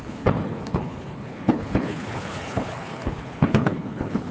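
Aerial firework shells bursting: a series of sharp booms, a second or so apart and then several in quick succession near the end, over a continuous low rumble.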